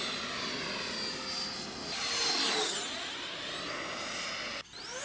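Electric ducted-fan RC jet flying past, its fan whine sweeping in pitch as it passes. About four and a half seconds in, the sound cuts abruptly to a ducted fan spooling up: a whine climbing in pitch, then holding steady at full power.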